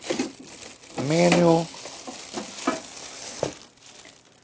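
Packaging rustling and crinkling as parts are lifted out of a cardboard shipping box, with a few light knocks.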